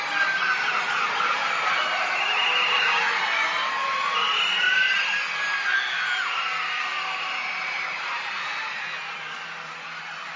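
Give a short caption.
Siren-like wailing.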